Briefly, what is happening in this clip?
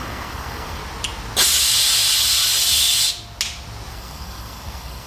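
Compressed air blasting from a handheld air blow gun on a newly plumbed, regulated 60 psi shop line being tested.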